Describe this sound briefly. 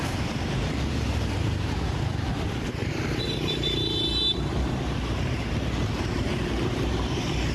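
Street traffic of motorbikes and scooters running past, a steady low rumble.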